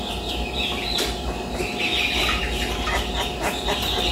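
Twelve-day-old basset hound puppy squeaking and whimpering in short, high, repeated calls while held in a hand.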